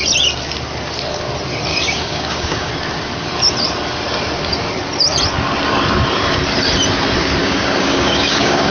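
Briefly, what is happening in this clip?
Wind buffeting and crackling handling noise on a phone microphone held out on a selfie stick while riding.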